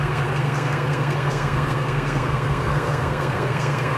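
Freshly rebuilt Duramax 6.6-litre V8 turbo-diesel in a GMC pickup idling steadily with a constant low hum as the truck creeps along under its own power.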